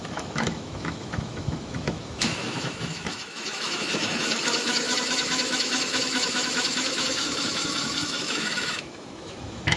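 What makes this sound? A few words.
power drill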